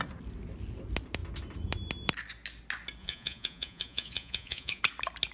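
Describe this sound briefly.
A metal fork beating three eggs in a ceramic bowl.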